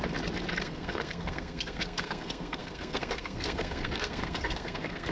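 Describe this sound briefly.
Mountain bike rolling down a wet, muddy dirt trail: tyre noise with a continual rattle and clatter of many small knocks as the bike rides over roots and stones.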